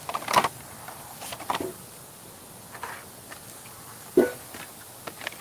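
Hot Wheels blister-carded cars and the cardboard case being handled: scattered short plastic-and-card clicks and rustles, with one sharper knock about four seconds in.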